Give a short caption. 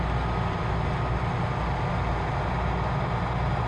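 Claas Tucano 440 combine harvester running under load while cutting grain.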